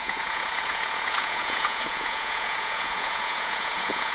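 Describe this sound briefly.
Machinery running steadily.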